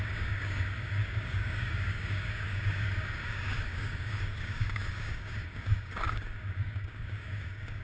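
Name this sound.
skis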